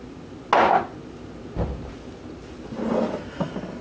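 Kitchen items handled on a countertop: a sharp knock of something set down less than a second in, a duller knock near two seconds, and a brief rubbing sound a little after three seconds as a glass loaf pan is shifted.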